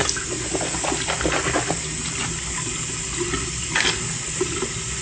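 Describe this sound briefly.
A water tap running steadily into a sink, with a few short clinks and knocks.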